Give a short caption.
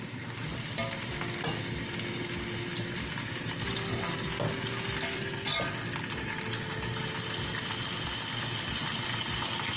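Chicken pieces frying skin-side down in hot oil in a cast-iron casserole: a steady sizzle that grows slowly louder, broken by a few sharp pops.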